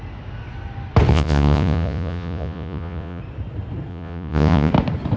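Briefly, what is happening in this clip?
Aerial fireworks bursting in three volleys of rapid crackling bangs.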